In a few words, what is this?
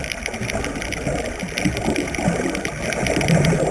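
underwater water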